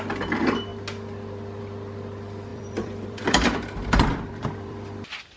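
Steady electrical hum of a refrigerator standing open, with knocks and glassy clinks as bottles in its door shelves are handled and taken out, the loudest pair about three and a half seconds in. The hum cuts off shortly before the end.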